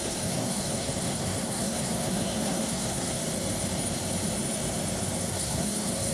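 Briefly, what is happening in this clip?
Turbine helicopter running on the ground: a loud, steady high-pitched turbine whine over the rotor and engine noise.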